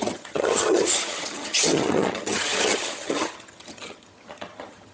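Styrofoam packing and cardboard box being handled: irregular rustling and scraping with a few knocks, busiest for the first three seconds or so, then only a few faint ticks.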